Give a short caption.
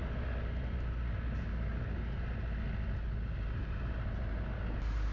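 Car driving on a snow-covered road: a steady deep rumble of engine and road noise.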